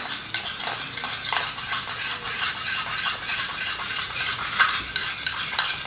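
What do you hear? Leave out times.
Metal teaspoon stirring instant coffee and water in a ceramic bowl.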